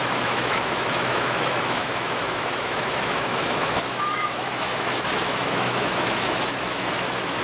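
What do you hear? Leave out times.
Steady rain falling, an even, dense hiss, with a faint steady low hum underneath.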